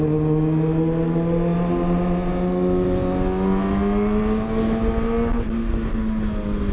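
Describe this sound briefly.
Kawasaki Ninja ZX-6R 636 inline-four engine pulling under throttle in one gear.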